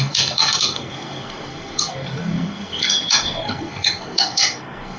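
Computer keyboard keys being typed: quick runs of sharp clicks with short pauses between the runs.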